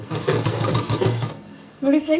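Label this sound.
sewing machine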